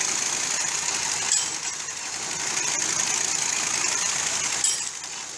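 Engine of a piling winch machine running steadily while it works the boring rig, with a few faint knocks.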